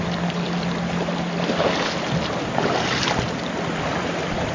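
Lake water splashing as a long-handled landing net scoops a hooked muskie in the shallows, over a steady rush of wind and lapping water. A low hum fades out about one and a half seconds in.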